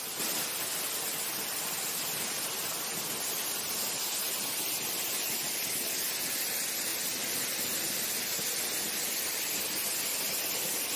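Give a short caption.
A tall waterfall: water falling from a high cliff face gives a steady, dense rush.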